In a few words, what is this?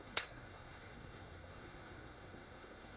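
perfume vial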